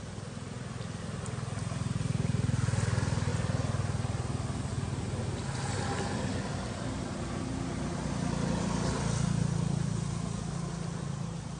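A motor vehicle's engine running off-picture, a low hum that swells twice and fades toward the end.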